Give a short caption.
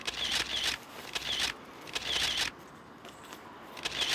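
Sheets of paper rustling and crinkling as they are unfolded and handled, in about five short bursts.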